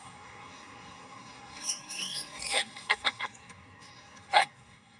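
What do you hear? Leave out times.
Cockatoos calling in short bursts of sharp, high calls, several separate outbursts.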